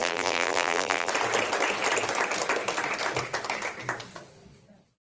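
Audience applauding in a lecture room, a dense patter of many hands clapping that fades away about four to five seconds in.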